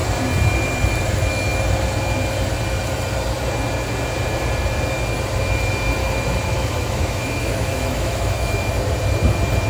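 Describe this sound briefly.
Robot vacuum cleaner running on a tile floor: a steady motor hum with a thin, constant high whine over a low rumble.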